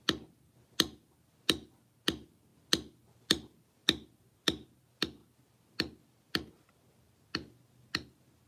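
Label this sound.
leather stamping tool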